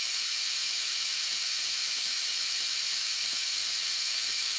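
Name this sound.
milling machine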